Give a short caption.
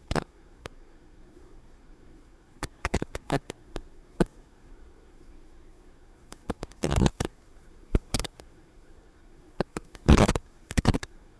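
Hiss and static from an analog FPV video link's audio channel, with a faint steady hum and scattered sharp crackles.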